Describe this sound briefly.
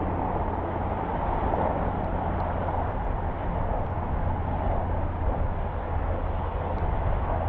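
Helicopter rotor and turbine noise: an AS532 Cougar in flight, a steady low hum.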